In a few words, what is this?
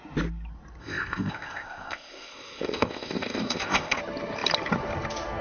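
underwater water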